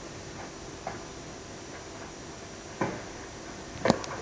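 Tennis ball being struck back and forth in a rally, heard through a television: a few sharp knocks one to two seconds apart, the last two close together near the end.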